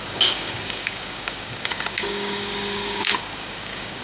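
Handheld video camera's zoom motor whirring steadily for about a second, with a sharp click as it starts and a louder click as it stops, among scattered faint clicks from handling the camera.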